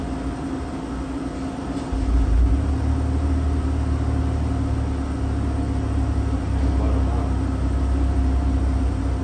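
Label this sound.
machine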